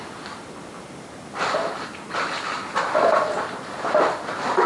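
Rustling handling noises as a roll of double-sided tape is fetched, with a sharp click near the end.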